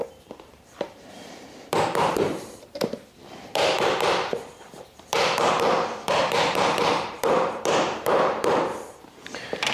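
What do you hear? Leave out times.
Hammer tapping slatted wooden parts of a plant stand together: a series of sharp wooden knocks, with stretches of rapid, closely spaced knocking.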